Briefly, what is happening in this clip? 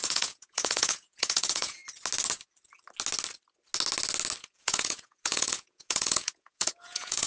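Hammer striking the wooden handle of a carving gouge as it chops into the hollow of a wooden bowl blank.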